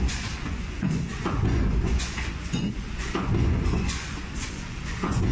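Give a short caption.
Stamping-press room noise.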